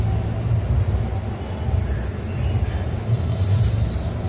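Crickets trilling steadily, a continuous high-pitched tone, over a low steady rumble. A few faint clicks come near the end.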